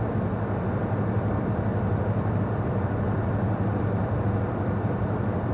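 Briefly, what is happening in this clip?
Robin CDI light aircraft's four-cylinder turbodiesel engine and propeller running steadily in cruise, a constant low drone heard inside the cockpit.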